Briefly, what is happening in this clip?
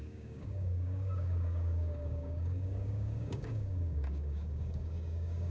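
Maruti Suzuki Wagon R's engine accelerating hard from a standing start in a drag race, heard from inside the cabin.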